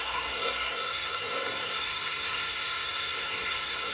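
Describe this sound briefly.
Wood lathe running steadily while a hand-held turning tool cuts into a spinning spindle, throwing off shavings: a constant motor hum with the hiss of the cut over it.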